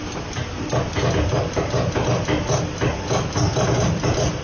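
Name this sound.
crimping machine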